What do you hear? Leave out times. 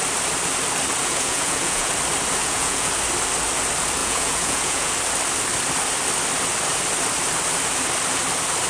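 A small wild mountain brook rushing steadily, the water making an even, unbroken hiss.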